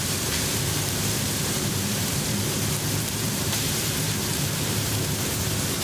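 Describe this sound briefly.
Smashed beef burger patties sizzling steadily on a flat-top griddle, a continuous frying hiss, with a steady low hum underneath.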